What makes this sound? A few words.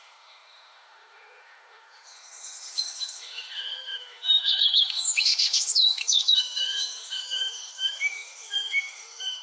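bird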